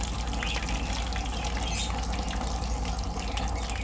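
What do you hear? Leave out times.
Tilapia frying in hot oil in a pan: steady sizzling with scattered small pops and crackles.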